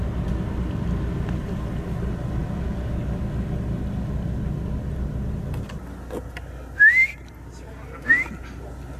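Low steady drone of a small passenger ferry's engine, which drops away about five and a half seconds in. Then two short, loud rising whistles come about a second apart.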